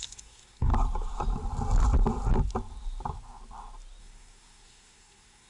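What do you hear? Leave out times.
Camera handling noise as the camera is picked up and re-angled.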